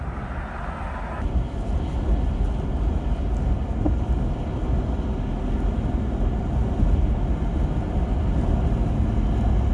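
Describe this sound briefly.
Vehicle running noise: a steady engine hum with road and wind noise from a moving vehicle.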